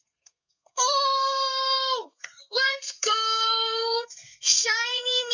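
A boy singing a few long held notes, wordless and loud, after a second of quiet; the last note bends up and then falls away.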